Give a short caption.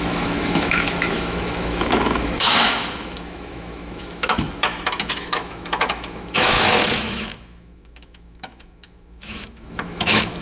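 Cordless impact driver running on a snowmobile tunnel fastener.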